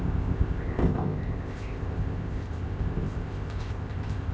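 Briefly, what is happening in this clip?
Electric commuter train running on the rails, heard from inside the driver's cab: a steady rumble of wheels and running gear.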